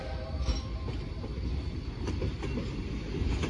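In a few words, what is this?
train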